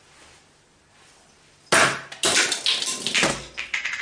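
Two dropped globes, a light hollow plastic one and a heavy metal-filled one, hit the floor about two seconds in with a sharp clatter. A second strong knock follows half a second later, then they bounce and rattle for about a second and a half.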